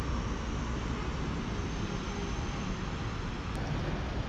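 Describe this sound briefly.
Steady outdoor noise on a rock breakwater by the sea: a heavy, fluctuating low rumble of wind on the microphone, with waves washing on the rocks.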